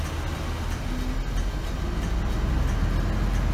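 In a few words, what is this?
bus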